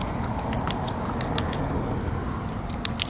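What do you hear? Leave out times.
Herring gull pecking soggy tuna from a hand-held plastic tub, its bill striking the plastic and the ledge in irregular sharp clicks and snaps over a steady background rush.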